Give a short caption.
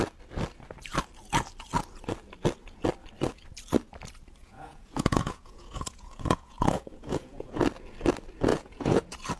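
Hard ice coated in matcha powder being bitten and chewed.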